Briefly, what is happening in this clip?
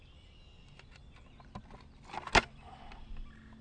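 A live white crappie being handled in a green plastic fish-measuring bumper: light scattered plastic clicks and rubbing.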